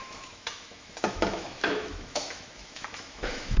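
Potato latkes sizzling as they shallow-fry in oil in a frying pan, with scattered sharp crackles of spitting fat. A low rumble comes in near the end.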